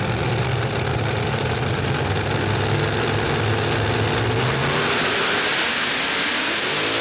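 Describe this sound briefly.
Engines of a multi-engine Heavy Modified pulling tractor running at idle with a steady low hum.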